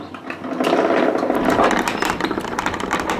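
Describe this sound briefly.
Hand-turned wooden quill winder (caneleiro) spinning, its wheel driving the spindle by a cord as thread winds onto a quill.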